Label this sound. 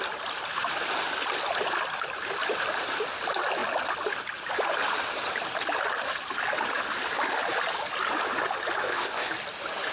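sea waves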